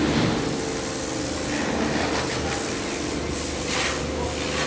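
Pressure washer running steadily: a constant motor hum under a hiss of spraying water, with the hiss swelling briefly a few times.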